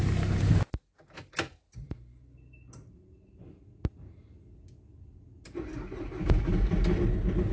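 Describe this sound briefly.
Car engines just started from cold at about minus three degrees, running at idle one after another.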